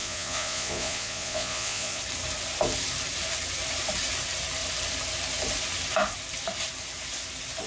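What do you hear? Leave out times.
Ground beef and diced onion sizzling in olive oil in a nonstick pan, with a steady hiss. A wooden spatula scrapes and knocks against the pan at irregular intervals as the meat is broken up and stirred.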